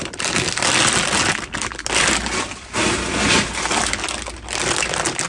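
Clear plastic bags of die-cast toy cars crinkling and rustling as they are handled, in irregular bursts.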